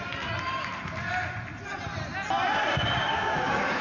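Football match sound from the pitch: men's voices shouting and calling in a mostly empty stadium, with dull thumps of the ball being kicked. About two-thirds of the way in, the sound cuts abruptly to a louder stretch of pitch and crowd sound.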